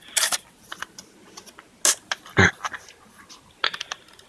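Plastic fishing-lure packaging being handled and opened by hand: scattered crinkles and sharp clicks with quiet gaps, the loudest click about two seconds in.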